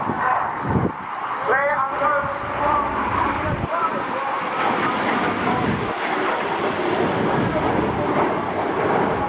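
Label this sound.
jet aircraft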